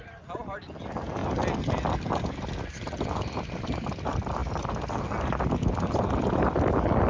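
Many motorcycle engines running in a stopped line of traffic, growing louder toward the end, with people talking.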